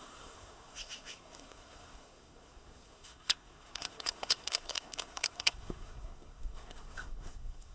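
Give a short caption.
Khorkhog cooking: sharp metal clinks as hot stones and meat go into an aluminium milk can.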